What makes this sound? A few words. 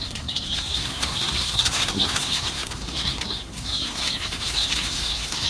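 chicks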